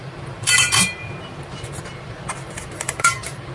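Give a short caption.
Metal clinks of a fine-mesh stainless steel sieve knocking against a stainless steel mixing bowl while flour is sifted.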